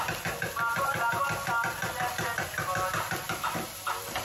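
Egg being beaten with a fork in a ceramic bowl: a fast, even run of light clinks, several strokes a second.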